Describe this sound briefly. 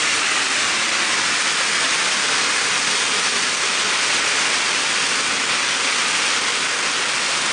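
Ground fountain firework spraying sparks with a steady, loud hiss.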